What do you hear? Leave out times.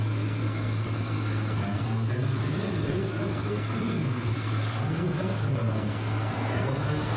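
Turbine engine of a 1/5-scale F-16 RC jet running at takeoff power, its high whine rising as the jet accelerates.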